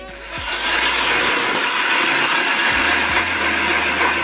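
StrikeMaster Lithium 40V battery-powered ice auger drilling down through snow and ice, its electric motor running under load as the bit cuts. It starts up about half a second in and then runs steadily.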